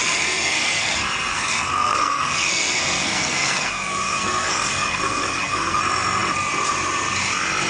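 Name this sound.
metal spinning machine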